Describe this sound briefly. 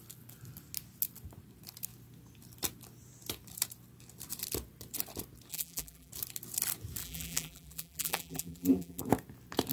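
Fingers picking at and crinkling the plastic shrink wrap on a Blu-ray case, with scattered small clicks and scratches.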